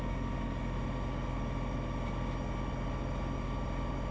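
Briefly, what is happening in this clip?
John Deere 2032R compact tractor's three-cylinder diesel running steadily at working speed, driving a front-mounted 60-inch snowblower that is throwing snow.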